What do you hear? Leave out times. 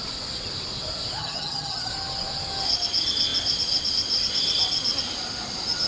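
Countryside ambience.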